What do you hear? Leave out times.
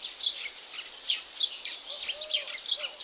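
Chorus of small songbirds chirping and twittering busily.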